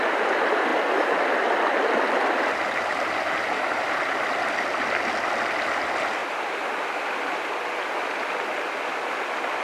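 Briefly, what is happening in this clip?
Shallow mountain creek running over gravel and cobbles: a steady rush of water whose tone shifts a few times.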